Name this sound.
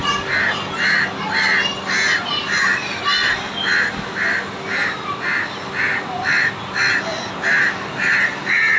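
bird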